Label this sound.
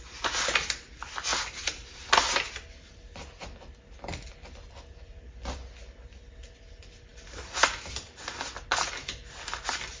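banknotes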